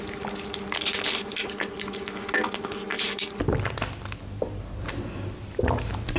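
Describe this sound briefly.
Close-miked chewing with the mouth closed: scattered soft, wet mouth clicks and smacks over a steady low hum.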